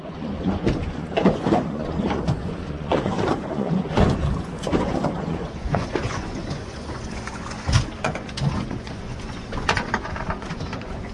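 Irregular knocks and clatter aboard a small open fishing boat over a low steady hum, the loudest knock a little past the middle.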